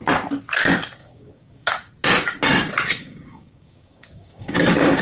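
Grey plastic lamp housing being pried apart by hand, with short cracks and snaps of plastic. There are several quick ones about half a second in and again around one and a half to two and a half seconds in, then a longer crackle near the end.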